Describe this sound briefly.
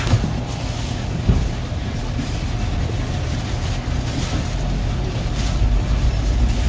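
Knife slicing red seabream on a cutting board, with a few light knocks of the blade on the board, over a steady low hum.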